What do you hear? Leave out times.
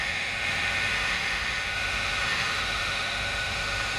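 Wahl electric hair clipper running with a steady buzz as it cuts through mustache stubble.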